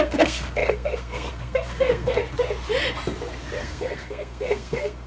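A person laughing: a long run of short chuckles, about four a second, fading out.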